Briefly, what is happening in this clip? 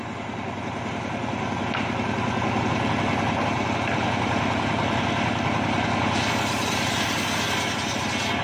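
Homemade engine-driven table circular saw ripping mahogany into boards: a steady engine hum under the whine of the big blade, swelling and easing as the blade bites into the wood and runs through.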